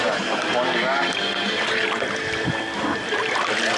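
Water splashing beside a boat's hull as a hooked fish is hauled up out of the sea, with a few sharp knocks and faint voices.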